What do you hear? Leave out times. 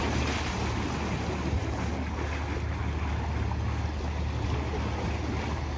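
Lake water lapping and splashing against shoreline rocks, over a steady low rumble.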